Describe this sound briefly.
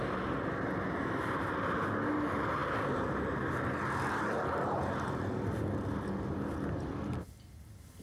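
Street traffic.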